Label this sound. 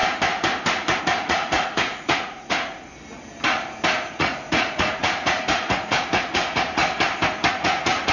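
power hammer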